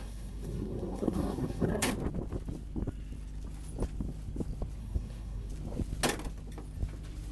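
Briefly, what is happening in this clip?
Boat engine running steadily with a low hum, over which come a few sharp knocks and clacks.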